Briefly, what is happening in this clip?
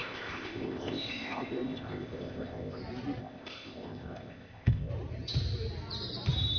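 Volleyball being played in a gymnasium: repeated sharp thwacks of the ball being served, bumped and spiked, with players shouting calls, all echoing in the large hall.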